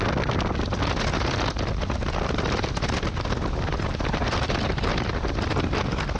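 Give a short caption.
Loud wind rush buffeting a helmet-camera microphone, mixed with the noise of a light plane's engine and propeller, as skydivers hang outside the open door of a high-wing plane.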